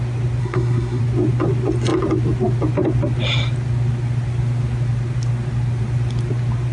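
Steady low electrical hum, with a run of small clicks and taps over a couple of seconds as the soldering iron is lifted off the LVDS connector's pad and set aside, followed by a brief hiss.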